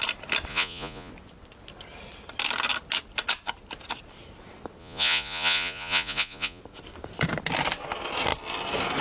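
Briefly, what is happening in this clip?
Musgrave .308 bolt-action rifle on a Mauser VZ24 action being loaded and fired for a group.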